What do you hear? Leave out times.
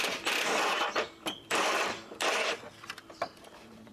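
Cordless stubby impact wrench hammering on a bumper mounting bolt.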